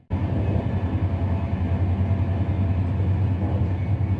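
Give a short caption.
Steady low rumble of a VR electric intercity train running at speed, heard from inside a carriage.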